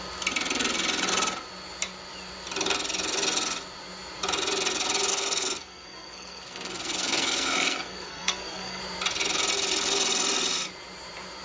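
Spindle gouge cutting a spalted maple workpiece spinning on a wood lathe, in about six short cuts of a second or two each with pauses between. The lathe's steady hum runs underneath.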